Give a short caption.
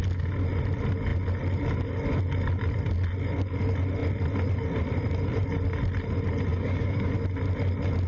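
Steady, loud low rumble from a moving bicycle's seat-post-mounted GoPro Hero 2: wind buffeting the camera and road vibration coming up through the bike frame, with no distinct events.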